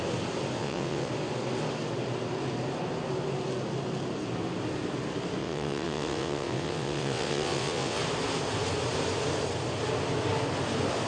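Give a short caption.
Open-wheel dirt modified race cars running at speed around the track.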